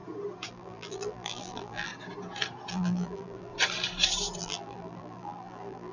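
Large tarot cards being leafed through by hand: stiff, smooth cardstock cards sliding and flicking against each other in short, scratchy rustles, with a denser run of rustling about four seconds in.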